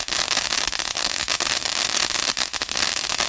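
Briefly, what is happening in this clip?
Phantom Fireworks Savage Fountain ground fountain burning: a steady hiss of spraying sparks, packed with rapid crackles and small cracks.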